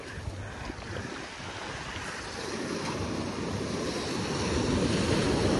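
Sea surf washing, mixed with wind rumbling on the microphone, slowly growing louder.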